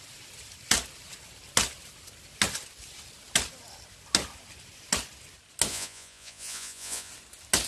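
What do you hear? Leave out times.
A blade chopping sugarcane.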